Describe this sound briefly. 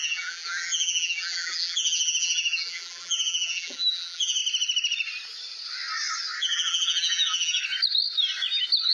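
Kingfisher calls: quick runs of short, harsh, repeated notes, each dropping slightly in pitch. The runs overlap almost without pause, with a few brief dips.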